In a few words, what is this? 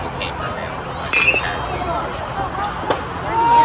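baseball bat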